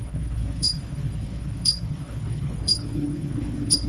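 Short, sharp, high-pitched ticks at a steady pace of about one a second, over a low steady hum.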